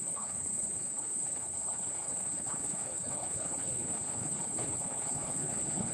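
Steady, high-pitched insect chorus of crickets, with the low rumble of approaching motorcycles underneath that builds slightly toward the end.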